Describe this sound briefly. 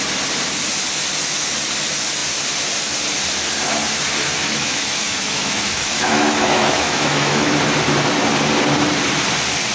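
Kärcher pressure washer running steadily, its pump motor humming under the hiss of the water jet spraying soot off the walls.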